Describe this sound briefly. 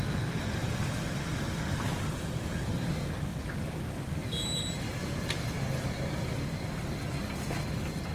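Steady low rumble of a large container ship under way close by, its engine and bow wave mixed with wind on the microphone.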